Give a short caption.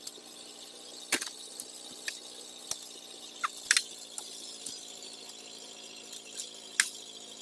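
Oil palm fruit bunches being lifted on a spiked pole and thrown up onto a lorry's load bed: about seven sharp knocks and clatters at irregular intervals.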